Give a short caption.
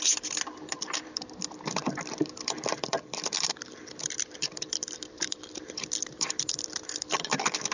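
LEGO plastic parts handled on a tabletop.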